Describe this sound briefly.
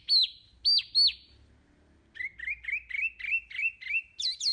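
Wambi mini songbird singing in rapid bursts of quick, sliding whistled notes, phrase after phrase with short pauses between.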